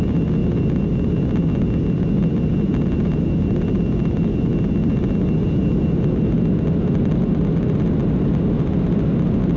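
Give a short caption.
Boeing 737-200's Pratt & Whitney JT8D turbofan engines heard from inside the cabin at low power while the jet taxis onto the runway.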